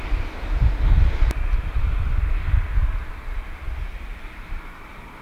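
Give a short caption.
Ambulance driving past.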